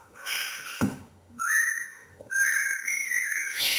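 A sharp click about a second in, then two high whistle-like tones: a short one, then a longer, steadier one lasting over a second.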